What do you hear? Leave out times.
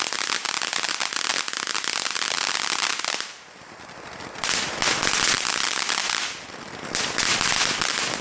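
Ground fountain firework spraying sparks.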